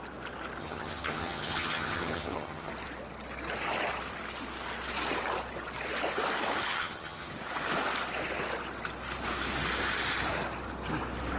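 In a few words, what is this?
river water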